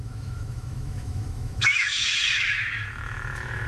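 A lightsaber soundboard's ignition sound played through its small speaker: about two seconds in, a sudden bright whoosh sweeps down in pitch and settles into a steady low hum. It is the Obsidian board's default sound font, played as the saber switch is pressed and the LED lights.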